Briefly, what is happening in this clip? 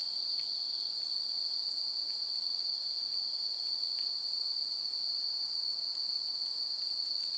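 A chorus of autumn insects trilling without pause on one steady high pitch.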